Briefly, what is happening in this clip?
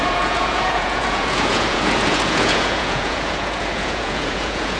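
Arena crowd applauding and chattering after a rally, the noise slowly dying away.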